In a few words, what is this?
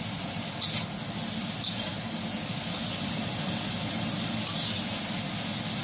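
stir-fry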